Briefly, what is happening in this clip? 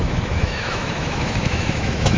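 Low rumble of wind buffeting a handheld camera's microphone outdoors.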